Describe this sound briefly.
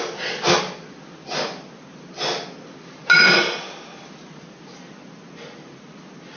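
A man breathing hard through a set of kettlebell jerks.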